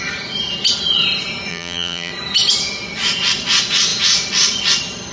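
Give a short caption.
Small birds chirping: scattered sharp, high chirps.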